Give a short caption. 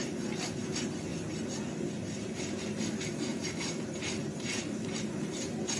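Farrier's steel hand tools working on a horse's hoof and shoe.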